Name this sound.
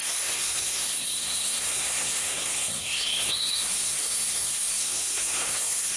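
hiss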